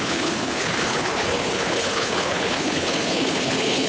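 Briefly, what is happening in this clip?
Vintage racing sidecar outfit's Yamaha XS650 parallel-twin engine running hard at speed under heavy wind rush on the microphone. The engine note rises and falls through the lap.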